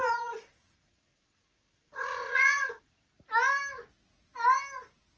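Domestic cat meowing: one meow, then after a pause three more about a second apart, each rising and then falling in pitch, and a short clipped call near the end.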